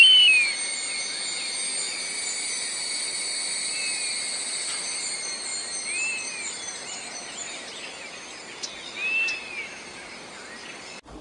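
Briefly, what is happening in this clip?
Outdoor nature ambience.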